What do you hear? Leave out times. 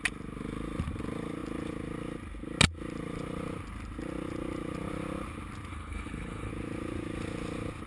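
KTM dirt bike's single-cylinder four-stroke engine running on a trail ride.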